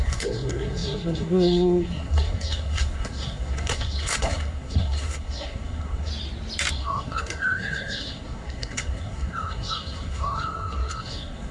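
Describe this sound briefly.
Scattered metal clicks and clinks from the sheet-metal frame and parts of an old gas stove being handled and worked with pliers.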